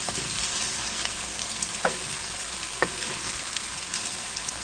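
Strips of marinated gyros meat with onions sizzling in a frying pan while a wooden spatula stirs and scrapes them, knocking on the pan twice, about two and three seconds in.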